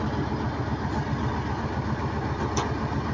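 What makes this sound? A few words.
truck engine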